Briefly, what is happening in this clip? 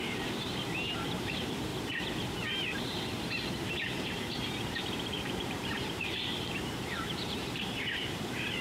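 Wild birds chirping and trilling in a continuous, many-voiced chorus of high, quick notes.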